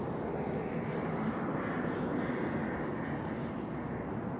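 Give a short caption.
Steady outdoor background noise: an even low rumble and hiss with no distinct events.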